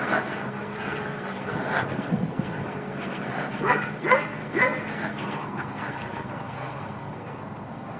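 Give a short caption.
Doodle (poodle-cross dog) whining.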